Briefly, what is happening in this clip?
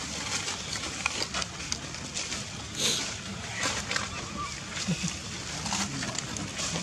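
Dry leaves and fruit rustling and crackling in irregular clicks as long-tailed macaques shuffle and handle food on leaf-covered ground.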